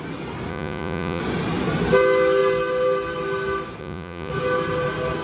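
DART light rail train moving past, its running noise building, with two long horn blasts: the first about two seconds in, the second starting about half a second after the first stops.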